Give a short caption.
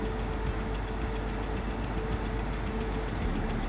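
2006 Subaru Forester SG driving along a backroad: steady engine drone and road and tyre noise, with no sudden changes.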